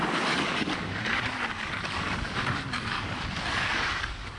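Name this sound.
skis on snow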